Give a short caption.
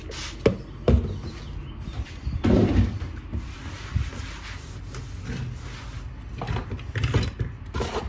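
Cleaning cloth rubbing and wiping over a kitchen countertop, sink and tap, in irregular swishes. A few short knocks of handled objects stand out.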